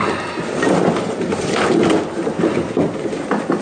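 Old sound-deadening floor mat being dragged out of a stripped Lada 2107 interior: scattered rustling and scraping with a few light knocks.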